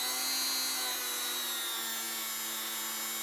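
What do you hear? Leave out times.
A vise-mounted electric rotary tool running at low speed with a felt polishing wheel, as a stainless steel watch bracelet link is held against the wheel with polishing compound. It makes a steady motor hum whose pitch dips slightly and recovers a few times.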